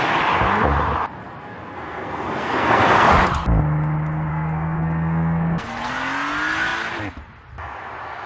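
Audi RS 5's 2.9-litre twin-turbo V6 under way: a car sweeping past with engine and tyre noise, then a steady engine drone, then the engine note rising as it pulls through a gear. The sound changes abruptly between these parts.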